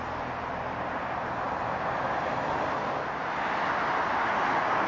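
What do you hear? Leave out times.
Motorway traffic passing.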